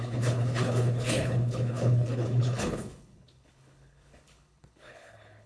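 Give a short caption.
Overhead garage door opener running the door closed, answering the newly programmed remote.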